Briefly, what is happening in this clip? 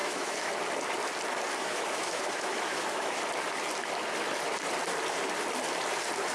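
North Dwarf Geyser, a small perpetual spouter, splashing steadily as its low jet of water and steam plays.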